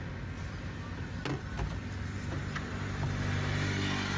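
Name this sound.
vehicle engine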